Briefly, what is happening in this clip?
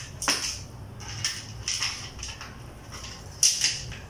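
An African grey parrot's beak and claws scraping and gripping on the edge of a wooden door as it clambers down. About seven short scratchy scrapes come at irregular intervals.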